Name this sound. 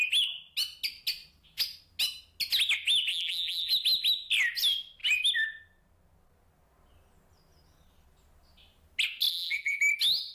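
bird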